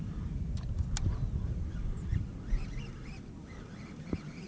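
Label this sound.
goose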